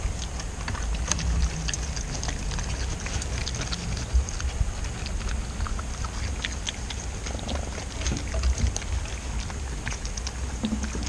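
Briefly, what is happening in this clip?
Raccoon foraging in scattered birdseed close up: irregular small crunches and rustling clicks of seed as it eats.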